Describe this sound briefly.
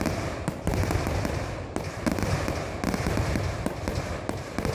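Vedikettu, the fireworks barrage of a Kerala temple festival.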